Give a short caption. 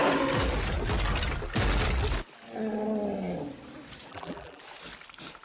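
A bear roaring and growling over heavy water splashing.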